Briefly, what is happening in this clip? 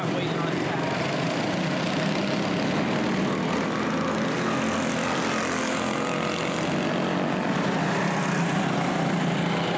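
A pack of quarter midget race cars' small single-cylinder Honda 160 engines running together, a steady continuous buzz as the cars circle the track.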